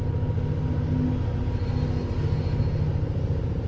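Steady low rumble of a car's running engine, heard inside the cabin, with a faint even hum over it.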